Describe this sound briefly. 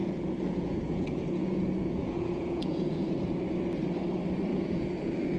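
Steady droning hum of aircraft and ground equipment on an airport apron, with a few faint clicks.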